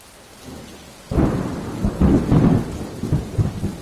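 Wind buffeting the phone's microphone: a low rumble that starts suddenly about a second in and surges unevenly.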